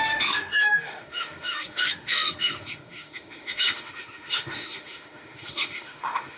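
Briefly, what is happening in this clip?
Cockatiels chirping and calling in quick short notes.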